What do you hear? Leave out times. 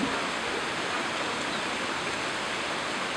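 Small sea waves washing against a rocky shore, a steady wash of water.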